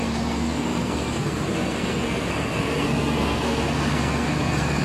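Mercedes-Benz OH 1626 coach's diesel engine running steadily close by.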